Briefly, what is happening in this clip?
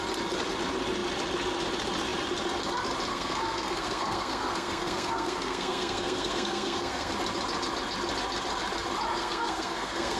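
Homemade motor-driven meat grinder running steadily while it grinds raw chicken with the bones. The owner calls the motor weak, so it grinds slowly.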